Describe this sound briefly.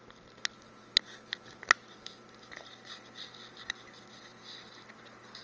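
Room tone.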